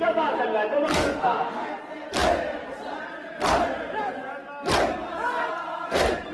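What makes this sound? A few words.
chest beating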